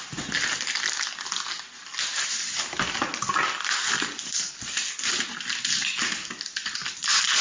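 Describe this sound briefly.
A taped and plastic-wrapped cardboard box being handled and pulled open by hand.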